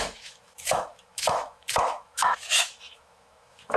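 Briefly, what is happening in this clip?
A Chinese cleaver chopping cucumber on a wooden cutting board.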